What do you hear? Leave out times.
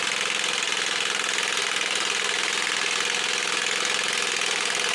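Modified pulling garden tractor's engine running loud and steady under load as it drags a weight-transfer sled down the dirt track.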